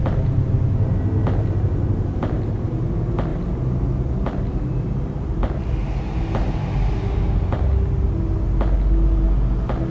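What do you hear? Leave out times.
Dark horror-film soundtrack drone.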